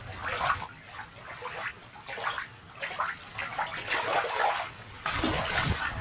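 Shallow water sloshing and splashing in uneven surges, with a louder rush of splashing about five seconds in.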